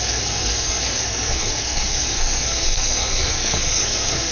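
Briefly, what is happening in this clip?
Diced onions and bell peppers sizzling in butter in a non-stick frying pan, stirred with a wooden spatula, as they are cooked until translucent.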